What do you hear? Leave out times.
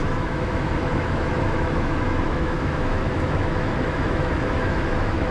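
Steady cockpit noise of a Cessna Citation II in cruise: airflow over the cockpit and its twin turbofan engines running, with a steady mid-pitched hum.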